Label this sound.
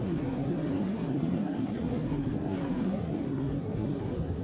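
vehicle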